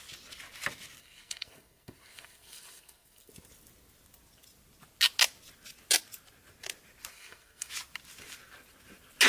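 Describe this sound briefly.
Gorilla Tape being pulled, torn and pressed along the fabric edge of a tailgate awning against a car's body.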